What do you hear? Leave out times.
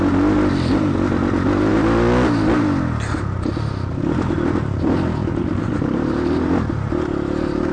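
Motorcycle engine running under way.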